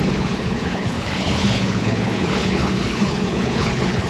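Twin outboard motors running steadily at trolling speed, a low even hum, with water rushing along the hull and wind on the microphone.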